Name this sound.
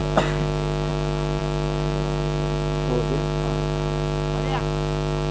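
electrical hum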